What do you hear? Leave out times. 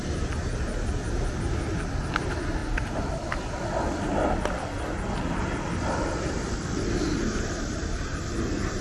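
Outdoor background: a steady low rumble with indistinct voices of people around.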